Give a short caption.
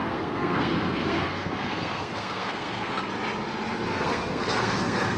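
Boeing 777-300ER's GE90 turbofan engines whining and rumbling as the jet flies past low on landing approach.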